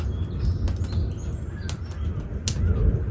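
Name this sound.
thunder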